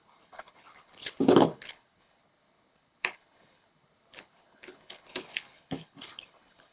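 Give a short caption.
Paper craft handling: small paper squares picked up, slid and pressed down onto a card on a wooden desk, giving scattered soft rustles and taps.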